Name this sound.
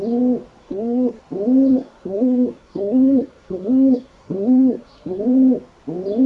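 pigeon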